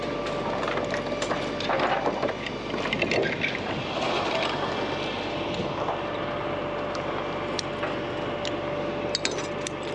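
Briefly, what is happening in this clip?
Steel lifting chain and hook clinking and knocking against timber roof trusses as they are handled, with wood knocks in between, over a steady machine drone.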